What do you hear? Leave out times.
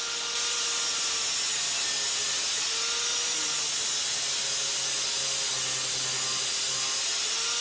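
Electric angle grinder running steadily, grinding the cutting edge of a steel mower blade clamped in a vise; its whine rises and falls a little as the disc is worked along the edge.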